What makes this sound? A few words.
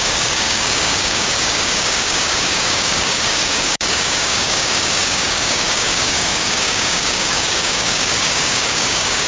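TV static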